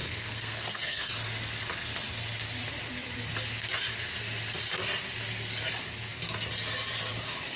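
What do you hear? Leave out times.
Milkfish pieces and sautéed tomato, onion and ginger sizzling in hot oil in a metal pan, with a metal ladle clinking and scraping against the pan at irregular moments as the fish is stirred and turned.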